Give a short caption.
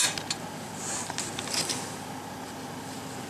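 Hands unwrapping and handling boat light-bar parts: paper packaging rustles, and light metal parts clink and click.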